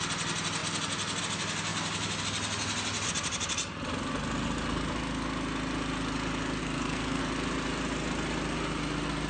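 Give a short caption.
Honda GX200 single-cylinder four-stroke petrol engine running a motocompressor's air pump, a loud steady running note.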